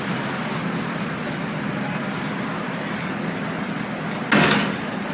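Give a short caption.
Construction crane being folded up.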